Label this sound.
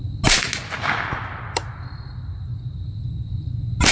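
rifle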